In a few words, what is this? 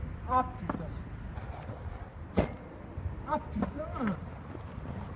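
voices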